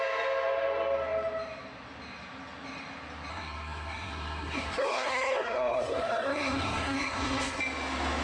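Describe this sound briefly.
Diesel passenger locomotive sounding its multi-chime air horn in three long chords as it approaches and passes, the last one a little lower in pitch. Between the blasts the engine's low rumble and wheel noise rise as the locomotive goes by, and the cars follow with rail clatter.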